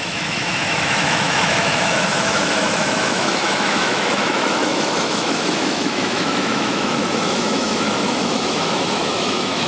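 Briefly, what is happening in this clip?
An electric locomotive and its freight train rolling past.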